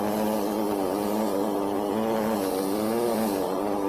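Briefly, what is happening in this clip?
High-pressure drain jetter running, its water jet hissing out through a rotating nozzle inside a PVC pipe over a steady droning hum.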